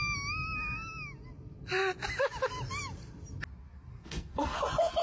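A long high wavering cry, then short bursts of a person's laughter, and a noisy stretch with more laughter near the end.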